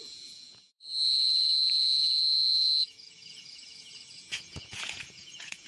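Field crickets calling in a steady trill; one very close sings loudly for about two seconds and then stops abruptly. Afterwards the quieter chirping continues, with a few sharp knocks and rustles of a stick poking into soft soil.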